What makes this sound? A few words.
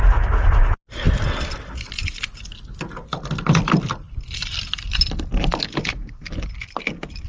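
keys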